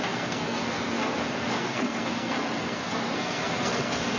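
Steady mechanical hum of kitchen equipment, with a single sharp knock about two seconds in.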